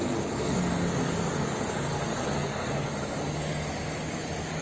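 Diesel engine of an intercity coach bus running at low speed as it pulls past close by, a steady low hum over general terminal noise. The sound cuts off suddenly near the end.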